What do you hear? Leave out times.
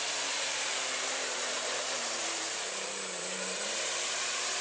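AGCO Open Super Stock pulling tractor running flat out while hauling the weight sled.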